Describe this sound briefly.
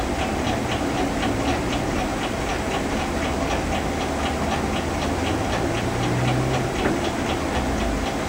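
Pileated woodpecker pecking at a suet cake in a wire cage feeder: faint, rapid tapping throughout.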